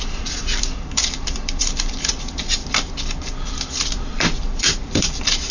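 Trading cards being handled and set down on a tabletop: scattered light clicks and taps, with a few sharper clacks about four and a half to five seconds in.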